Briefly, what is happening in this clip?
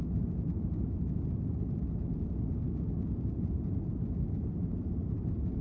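Cabin noise of an Airbus A330 taking off: a loud, steady low rumble of the engines at takeoff thrust, running on unchanged through the takeoff roll, liftoff and initial climb.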